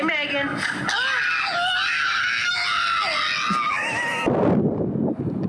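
A person's voice rising into a loud, long, high-pitched scream held for about three seconds, which cuts off suddenly. A steady noisy rush follows near the end.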